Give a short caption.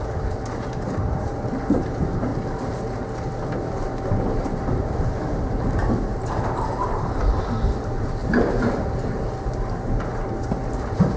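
A church congregation rustling and shuffling as people get to their feet and turn to a passage in their Bibles, with scattered soft knocks over a steady hum.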